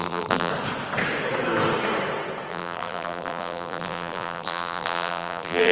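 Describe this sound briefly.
Table tennis rally: the ball clicking off the paddles and the table in a quick, irregular series of sharp taps.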